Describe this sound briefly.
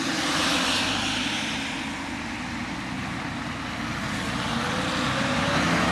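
Road traffic passing.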